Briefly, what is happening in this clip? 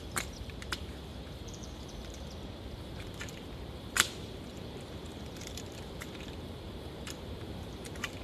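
Gloved hands catching and slapping a drill rifle as it is spun.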